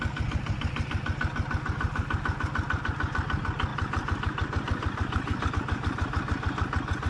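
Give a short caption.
Single-cylinder diesel engine of a homemade mini tractor running steadily with a fast, even chugging beat.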